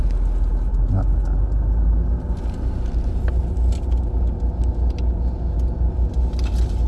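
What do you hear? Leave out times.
Steady low rumble of a car cabin, with scattered crinkles and clicks of aluminium foil wrappers being handled while eating.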